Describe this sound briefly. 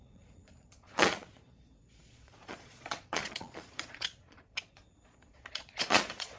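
Blister-packed toy sets on cardboard cards being handled and laid down: crinkling of the plastic packaging, with a handful of sharp clacks as the cards knock together or drop onto the pile.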